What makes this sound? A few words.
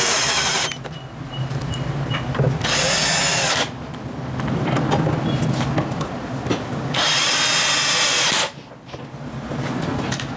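cordless drill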